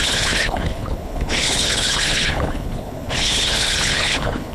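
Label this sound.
water lapping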